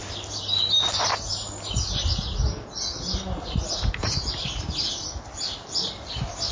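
Small birds chirping and singing in quick, repeated high notes throughout, with a sharp click about half a second in and a few low rumbles.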